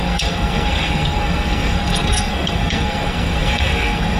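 Hand reamer in a T-handle wrench being worked in holes in a steel plate held in a vise: scattered light metal clicks and clinks, the sharpest about half a second in, over a steady low hum.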